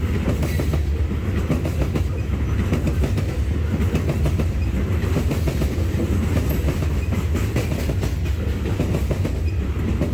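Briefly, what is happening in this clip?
Loaded coal hopper cars of a freight train rolling past close by: a steady, heavy rumble and clatter of steel wheels on the rails.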